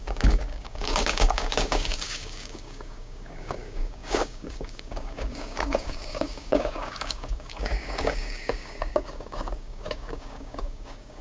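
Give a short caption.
A sealed cardboard box of trading cards being opened by hand.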